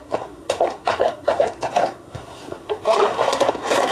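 3.5-inch floppy disks in the slotted plastic rack of a diskette holder, flicked forward one after another, each clicking into place at about two or three clicks a second. About three seconds in, a louder stretch of plastic rattling and scraping as disks are worked out of their slots, which hold them snugly.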